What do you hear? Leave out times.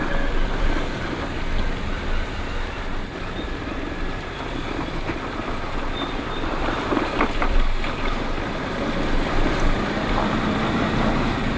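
Motorcycle riding along a rough, stony dirt trail: the engine runs under the steady noise of the ride, with scattered knocks and rattles as the bike goes over rocks.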